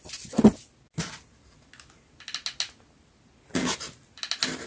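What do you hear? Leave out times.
Handwork on model scenery materials: scattered clicks and taps.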